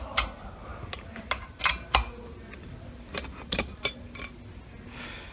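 Thomas Industries ceiling fan with a K55-type motor running slowly on a transformer-based wall control's medium-low setting: a faint steady hum, with about ten light, irregular clicks over the first four seconds or so.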